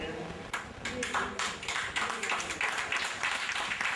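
A small group applauding: scattered hand claps begin under a second in and quickly build into dense, steady clapping.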